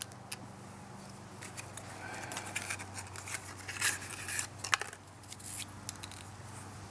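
A cardboard spark plug box being handled and opened and the new spark plug taken out, with rustling and scattered light clicks over a steady low hum.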